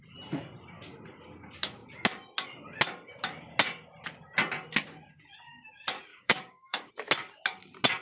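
Metal-on-metal hammer blows on a steel shaft, driving it out of a flanged hub on a hand tractor. There are some sixteen sharp, irregular knocks, about two a second.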